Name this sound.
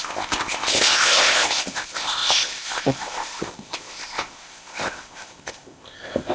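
packaging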